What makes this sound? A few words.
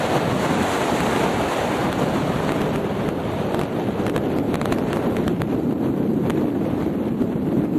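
wind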